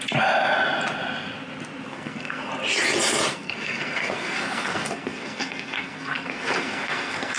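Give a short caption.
Close-miked eating: wet chewing and mouth sounds of saucy chicken and udon noodles.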